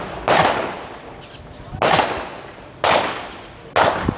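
Four gunshots, each a sharp crack with a fading echo: one about half a second in, then three more roughly a second apart.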